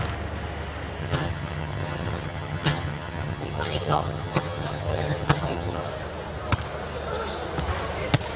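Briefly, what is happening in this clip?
A volleyball being struck by hands in a beach volleyball rally.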